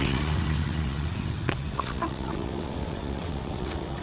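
Two short animal calls a little after two seconds in, over the low rumble of a passing vehicle that fades away, with a single sharp click just before the calls.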